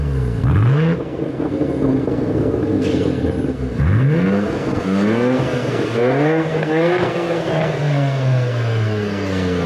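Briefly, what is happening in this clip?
BMW G80 M3's twin-turbo S58 straight-six free-revving through an AWE Tuning SwitchPath exhaust. About nine sharp blips climb quickly in pitch and fall slowly back toward idle, with several coming in quick succession in the later part.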